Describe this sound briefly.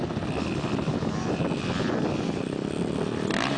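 Several dirt bike and ATV engines running at once, revving up and down in repeated rising and falling sweeps. A few brief blasts of noise cut across them.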